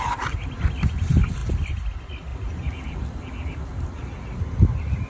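A plastic measuring cup scooping thick cornstarch-and-baking-soda chalk paint from a plastic bowl and pouring it into a plastic squeeze bottle. There are a few dull knocks over a steady low rumble.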